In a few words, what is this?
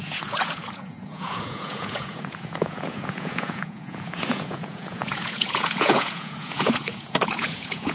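fish splashing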